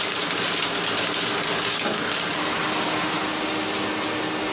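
Hwacheon CNC lathe finish-boring a 1018 cold-rolled steel clamp body with an insert drill: coolant sprays and splashes inside the enclosure over a steady hum from the spinning spindle.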